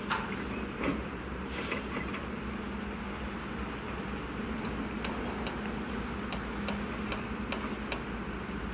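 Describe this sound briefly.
Diesel dump truck engine running steadily while the truck tips its load of dirt.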